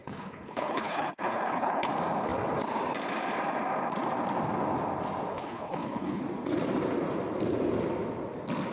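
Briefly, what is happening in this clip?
Racquetball rally: the rubber ball cracks sharply off racquets, walls and floor, many hits in quick succession, each ringing in the enclosed court.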